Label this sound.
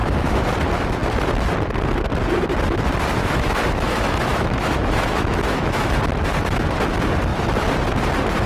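wind noise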